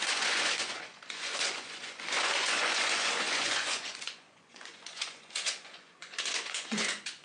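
Paper and plastic wrappers crinkling and rustling as hands rummage through the small wrapped packets of an advent calendar. The crinkling is busy for about the first four seconds, then thins to scattered lighter crackles.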